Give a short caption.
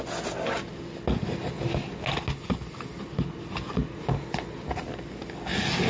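A sunglasses case being handled and opened and a pair of aviator sunglasses taken out: a run of sharp clicks and taps with rubbing and rustling in between.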